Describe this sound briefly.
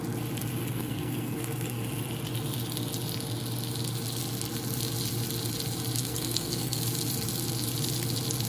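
A small piece of bacon sizzling in a nonstick frying pan.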